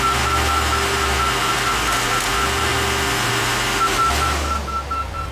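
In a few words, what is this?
backup alarm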